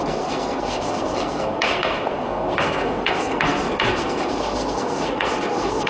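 Chalk writing on a chalkboard: faint scratching strokes, with a string of sharp taps as the chalk strikes the board from about one and a half seconds in.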